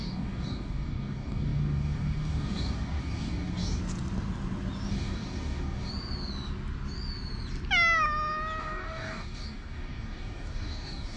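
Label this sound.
cat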